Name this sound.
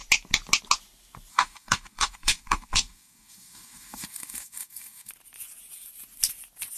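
fidget toy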